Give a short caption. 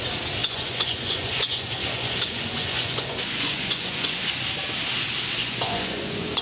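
Fried noodles sizzling in a wok over a charcoal fire, a steady frying hiss, with a spatula knocking and scraping against the wok many times as they are stirred and tossed.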